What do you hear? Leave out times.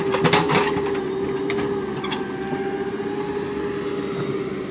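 JCB backhoe loader's diesel engine running steadily under load while the backhoe digs earth.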